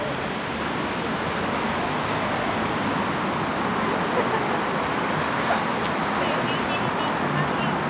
Queens University, Belfast, UK - Queens University Belfast-Exit Strategies Summer 2021
Recording of locals and tourists visiting the front of the Lanyon Building at Queen’s University Belfast. In the distance, there is a photographer instructing a bridge and groom for certain poses to take in front of the building. There is vehicle traffic in the background and moments of the pedestrian cross lights being activated.